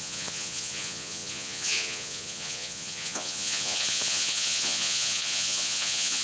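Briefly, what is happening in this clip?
Sliced onions frying in oil in a metal kadai, sizzling steadily while a slotted metal spatula stirs them, with occasional sharp knocks of the spatula against the pan.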